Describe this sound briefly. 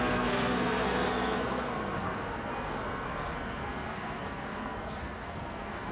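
Jet noise of a Luftwaffe Airbus A310's twin turbofan engines as the airliner flies past overhead.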